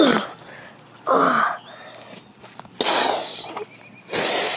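A person's voice making short non-word sounds, four in all. The first is a short squeal falling in pitch, then comes a brief grunt, then two longer breathy huffs.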